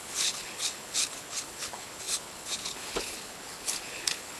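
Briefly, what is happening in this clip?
Close handling of a fine metal chain and a paper card: scattered small sharp clicks and light rustles.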